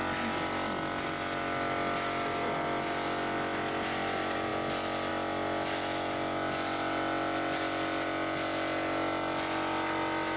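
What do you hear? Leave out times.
Pneumatic drive of a Pneumobil compressed-air vehicle running steadily on a test stand: a whine of several tones over a steady hiss.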